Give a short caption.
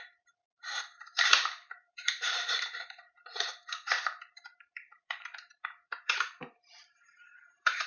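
Metal parts of a Sig Sauer MCX Spear LT carbine clicking, sliding and clacking as the lubed bolt carrier and recoil assembly are worked into the receiver: irregular sharp clicks and short scraping rattles.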